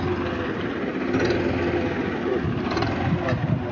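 Farm tractor engine idling steadily, with a few light knocks over it.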